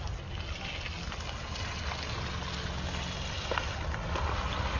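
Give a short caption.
Wind buffeting a handheld camera's microphone outdoors: an uneven low rumble that grows gradually louder over the stretch.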